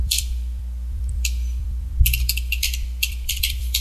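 Computer keyboard typing, faint clicks of single keystrokes: a couple of isolated key presses, then a quick run of clicks from about two seconds in, with one dull knock as it starts.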